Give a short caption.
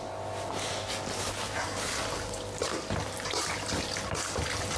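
Metal spoon stirring and scraping through raw diced chicken in a stainless steel mixing bowl, with repeated clinks of metal on metal and the wet slap of seasoned meat.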